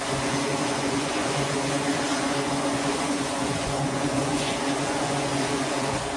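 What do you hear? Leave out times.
Steady mechanical drone with several steady hum tones, mixed with wind noise.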